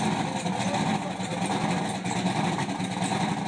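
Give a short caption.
Monster truck's engine running loud.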